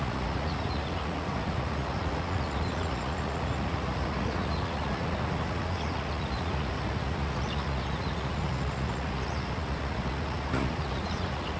TaoMi River, Puli Township - Next to the river
Bird calls, sound of water streams
Zoom H2n MS+XY